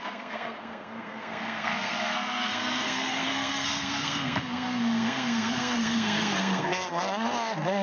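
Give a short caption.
Renault Clio R3 rally car's naturally aspirated four-cylinder engine revving hard at speed, its pitch repeatedly climbing and dropping through gear changes and lifts.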